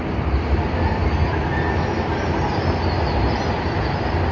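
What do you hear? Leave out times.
Steady outdoor background rumble and hiss with irregular low gusty swells, and no single distinct event standing out.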